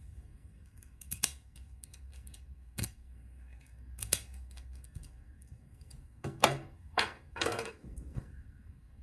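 Sharp metallic clicks from a brass puck-lock cylinder and its hand-cut key being handled and turned, about half a dozen in all, the loudest near the end as the lock is set down on a plastic tray. A low steady hum runs underneath.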